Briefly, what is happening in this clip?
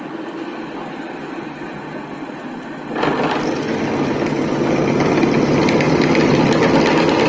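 Vintage 1950s pillar drill running on a VFD.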